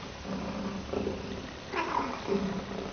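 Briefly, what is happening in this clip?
A pet's low, rumbling vocal sound that comes and goes in short stretches.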